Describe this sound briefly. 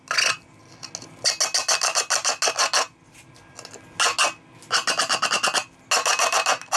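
A small hand tool scraping plastic shards off the edge of a freshly drilled hole in a plastic lamp globe, in short bursts of quick rasping strokes with brief pauses between them.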